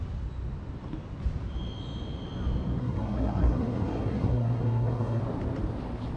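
Low rumble of a motor vehicle's engine going past, swelling about three seconds in and fading again near the end.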